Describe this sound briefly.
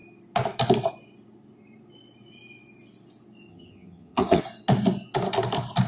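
Typing on a computer keyboard.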